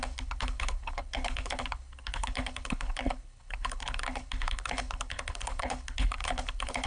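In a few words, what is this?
clicking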